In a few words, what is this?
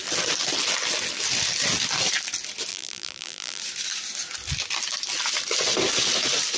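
plastic film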